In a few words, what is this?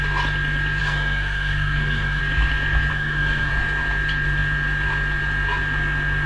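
dog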